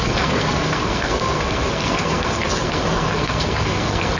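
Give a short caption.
Melting snow dripping off a roof.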